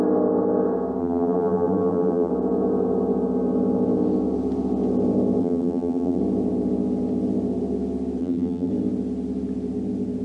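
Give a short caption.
Large hammered gong played with a mallet: a dense, sustained wash of many ringing tones that pulse and waver.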